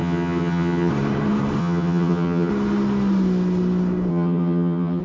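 Personal watercraft engine running at steady throttle under way, with water rushing and spraying off the hull; the sound fades out near the end.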